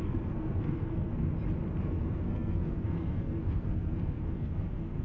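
Steady low rumble of a moving car, engine and road noise heard from inside the cabin through a dashboard camera's microphone.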